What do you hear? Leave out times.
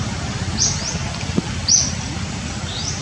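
Birds chirping.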